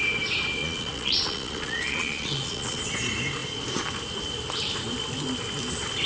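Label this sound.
forest ambience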